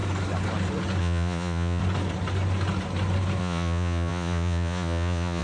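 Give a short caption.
Kubota DC60 combine harvester's diesel engine running under load as the machine cuts rice, a steady low drone that pulses regularly.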